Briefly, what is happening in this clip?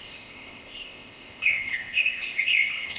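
Small birds chirping in repeated bouts of quick, high chirps over a faint steady background.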